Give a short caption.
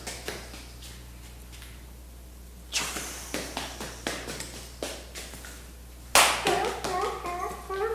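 A man imitating animal sounds with his mouth and voice.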